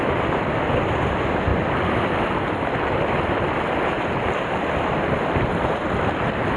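Sea surf washing against a rocky shoreline: a steady rushing noise with no distinct strikes.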